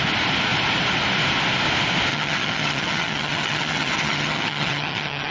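Steady rushing of a small waterfall cascading over rocks into the lake.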